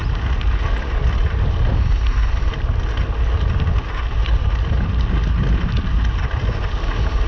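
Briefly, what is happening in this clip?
Wind buffeting the microphone of a camera riding along on a moving bicycle: a steady low rushing that swells and dips, with a few faint ticks.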